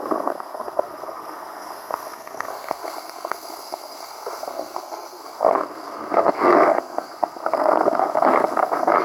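Rushing wind and water noise from a kitesurfer riding fast across choppy water, with scattered faint ticks. It grows louder and gustier about six seconds in.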